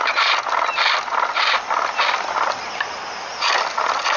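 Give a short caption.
Skew chisel cutting a maple spool on a pole lathe.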